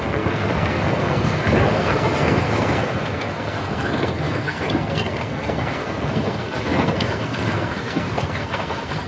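Maruti Gypsy safari jeep driving along a rough dirt track: the engine running under a steady rattle and rumble of the vehicle over the ground.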